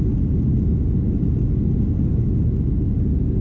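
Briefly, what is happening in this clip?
Steady low cabin rumble inside a Boeing 737-800 passenger jet.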